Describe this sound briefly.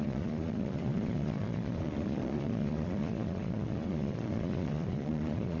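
Engine running steadily: a loud, even, low drone that holds one pitch throughout.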